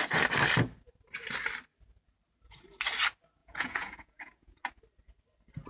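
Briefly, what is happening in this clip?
Paper sheets rustling and crinkling as they are handled, in several short bursts.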